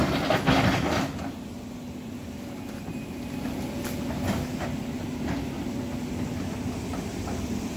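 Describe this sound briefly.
CAT 320D L excavator's diesel engine running steadily under load as the bucket digs into landslide soil and debris.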